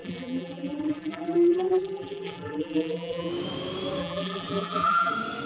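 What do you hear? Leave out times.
Siemens/Matra VAL 208 PG rubber-tyred automatic metro pulling away.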